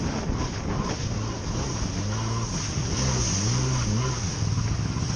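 Yamaha SuperJet stand-up jet ski engine running hard, its pitch rising and falling as the throttle changes over the chop, with rushing water and wind noise.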